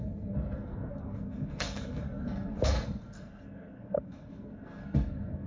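Indoor shop room tone with a steady low hum, broken by a few sharp knocks and clacks of handled objects, the loudest about two and a half seconds in.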